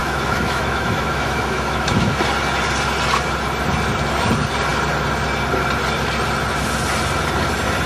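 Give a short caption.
Steady drone of construction-site machinery engines running.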